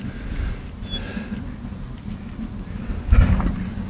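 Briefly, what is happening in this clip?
Wader boots squelching and sucking in soft creek mud as a man struggles across slowly.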